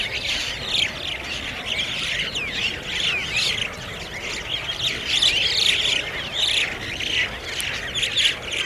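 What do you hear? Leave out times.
A flock of crested mynas calling and chattering, with many short, overlapping calls.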